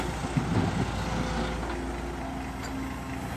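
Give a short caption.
Hydraulic excavator's diesel engine running steadily under load as it digs and swings, its pitch shifting with the hydraulic work.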